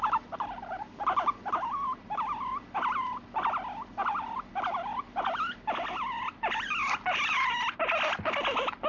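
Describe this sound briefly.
Abyssinian guinea pig purring or chuttering while being stroked.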